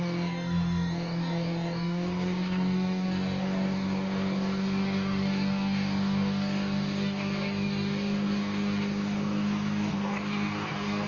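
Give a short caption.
BMW E36 3 Series sedan's engine held at high, steady revs during a burnout, its rear wheel spinning on wet pavement.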